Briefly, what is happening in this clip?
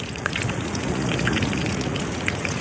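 Red mullet pieces deep-frying in a pot of hot oil, sizzling with a dense, irregular crackle, over a low steady rush.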